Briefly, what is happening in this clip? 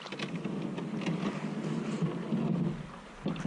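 Kayak paddle strokes: the blades dipping into calm water with splashing and dripping.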